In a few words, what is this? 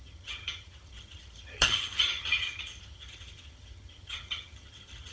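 heavy bag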